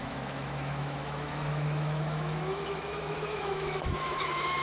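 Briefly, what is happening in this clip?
RC mono racing boat's Feigao 3600 brushless electric motor and three-blade propeller running at speed.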